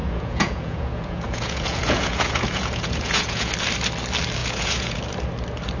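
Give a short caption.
Crackers being handled and stacked into a square glass jar.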